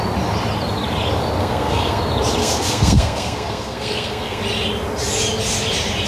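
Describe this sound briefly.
Background ambience.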